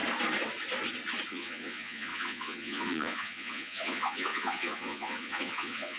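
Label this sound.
water tap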